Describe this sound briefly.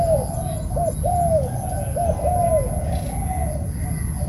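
Spotted dove cooing: runs of short, quick coos in several bouts with pauses between them.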